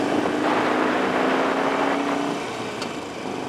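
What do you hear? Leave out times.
Motorcycle engine running under a rush of wind noise on the microphone.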